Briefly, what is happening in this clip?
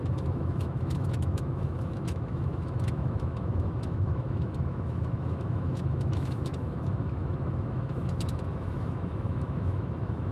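Car driving at road speed, heard from inside the cabin.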